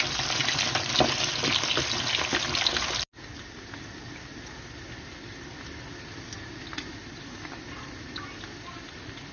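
Pre-cooked chicken pieces frying in hot vegetable oil in a wok: a loud, even sizzle with many small crackling pops. It drops out briefly about three seconds in and comes back as a quieter, steady sizzle with only occasional pops.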